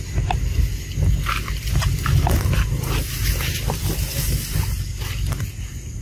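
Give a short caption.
Macaques calling in short, scattered sounds among clicks and rustles, over a steady low rumble.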